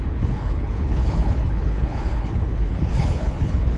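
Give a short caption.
Car driving: a steady low rumble of tyres on the road and the engine, with some wind noise on the microphone.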